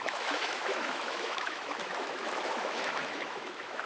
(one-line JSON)
{"title": "Valle del San Lorenzo, Italien - San Lorenzo al Mare - At the head of the groyne, at the same spot as the under water recording", "date": "2015-08-28 17:00:00", "description": "[Hi-MD-recorder Sony MZ-NH900, Beyerdynamic MCE 82]", "latitude": "43.85", "longitude": "7.96", "altitude": "3", "timezone": "Europe/Rome"}